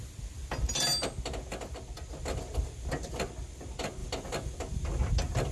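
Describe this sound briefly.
Hand ratchet wrench clicking in short runs on the cab-suspension bolts.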